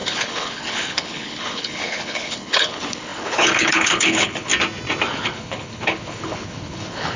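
Hex key tightening a clamp bolt on an aluminium solar-rack rail: irregular metallic clicks and scraping. The clicks are loudest in a cluster about three and a half seconds in.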